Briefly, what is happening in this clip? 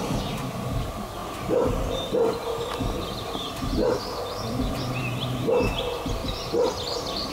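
Songbirds singing and chirping.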